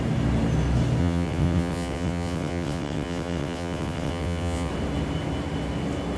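A steady low machine-like hum, with a few faint soft ticks in the middle.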